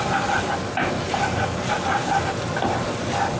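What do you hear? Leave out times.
Noodles sizzling in a frying pan while a wooden spatula stirs and tosses them, tapping and scraping against the pan in quick, irregular strokes.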